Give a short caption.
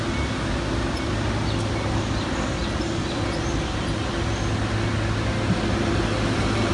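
Steady hum of an ES2G Lastochka electric train standing at the platform with its doors open: a low drone under a higher held tone, with no change in pitch.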